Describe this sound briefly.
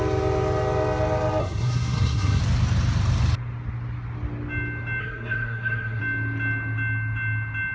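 Norfolk Southern diesel locomotive's air horn blowing one long chord as it passes close.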